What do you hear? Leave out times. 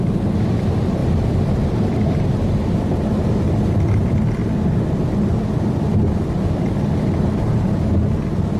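Steady low rumble of a car driving at speed on a rain-wet freeway, road and engine noise heard from inside the cabin.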